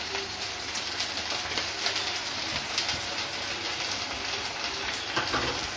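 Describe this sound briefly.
Ginger-garlic paste and sliced onions sizzling in hot oil in a nonstick kadai while being stirred with a wooden spatula, sautéed to cook off the paste's raw smell.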